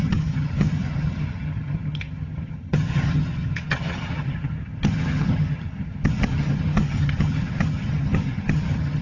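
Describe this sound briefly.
Aerial firework shells bursting in a night display: a rapid series of sharp bangs and cracks over a continuous low rumble.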